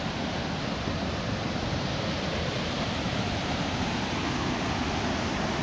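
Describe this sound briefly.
A large waterfall pouring, a steady rush of falling water.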